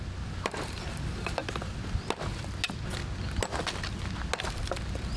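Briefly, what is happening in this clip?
A dead wooden stick being worked against a fallen log.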